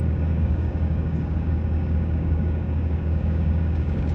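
Steady low drone of a pickup truck's engine and road noise heard from inside the cab, the truck pulling a heavy trailer load up a snowy mountain pass in four-wheel drive.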